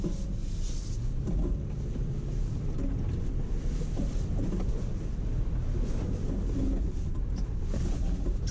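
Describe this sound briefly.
Toyota truck driving along a rough, muddy farm track: a low, steady engine and tyre rumble with scattered knocks from the bumps.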